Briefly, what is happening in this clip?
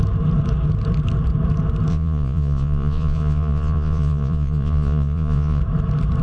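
Steady low rumble of wind on the microphone mixed with tyre noise on wet asphalt, picked up by a camera on a road bike riding at about 40 km/h in the rain.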